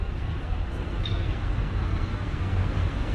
Berlin: Vermessungspunkt Friedel- / Pflügerstraße - Klangvermessung Kreuzkölln ::: 22.06.2012 ::: 00:27
22 June 2012, 00:27